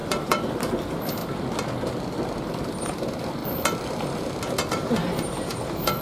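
Light rain falling, a steady hiss with scattered sharp ticks and drips.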